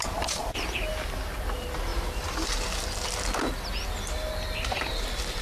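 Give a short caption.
A few brief rustles and knocks.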